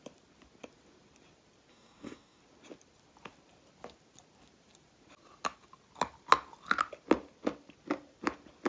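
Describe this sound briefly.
Close-miked biting and crunching of hard grey clay-like chunks.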